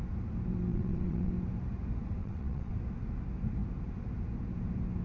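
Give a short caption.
Audi S5 with an AWE Tuning aftermarket exhaust, heard from inside the cabin at cruising speed: a steady low exhaust drone and engine note over road rumble.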